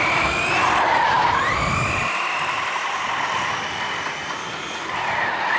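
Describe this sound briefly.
A 1/10-scale radio-controlled buggy's motor revving up and down over and over as it is driven, its pitch rising and falling with the throttle, with a few louder, noisier surges along the way.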